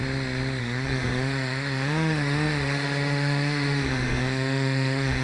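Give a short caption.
Blade mQX micro quadcopter's four motors and propellers whining, heard through its onboard keychain camera, the pitch wavering with throttle.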